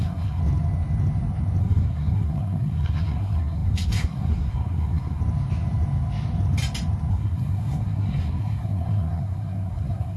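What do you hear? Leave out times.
Tram running on rails.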